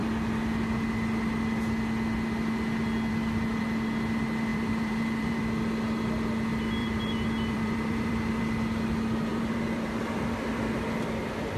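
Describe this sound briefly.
Fire engine running steadily while parked, its engine driving the pump that feeds the hose lines: a loud, even drone with a steady low hum and a fainter high whine.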